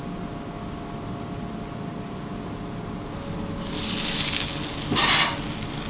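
A rolled chicken shawarma wrap sizzling on a hot flat-top griddle: a steady background hum, then a hissing sizzle that starts about three and a half seconds in as the wrap goes onto the griddle, swelling briefly again about a second later.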